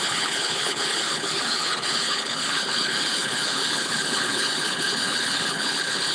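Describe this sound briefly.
1997 Sodick AP500 CNC wire EDM machine running.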